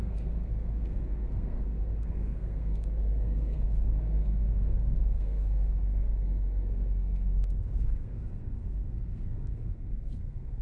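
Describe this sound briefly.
Car interior driving noise: a steady low rumble of engine and tyres on the road.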